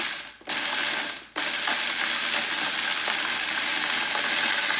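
Countertop blender grinding whole coffee beans: two short pulses, then running steadily from about one and a half seconds in.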